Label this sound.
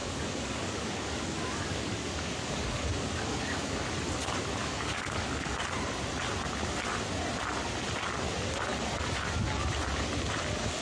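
footsteps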